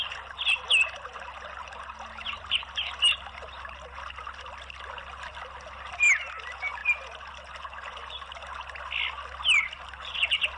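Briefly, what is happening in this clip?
Orange-headed thrush giving many quick, short chirps in clusters, over a steady sound of flowing water.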